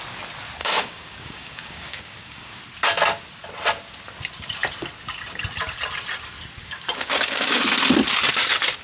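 A few sharp knocks, then water poured from a plastic bottle into an aluminium mess tin for about two seconds near the end, filling it to boil.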